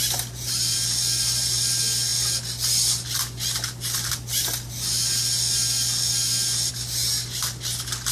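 LEGO Mindstorms EV3 Rubik's Cube-solving robot at work: its motors whir in short runs with brief pauses and clicks as the arm flips the cube and the tray turns it.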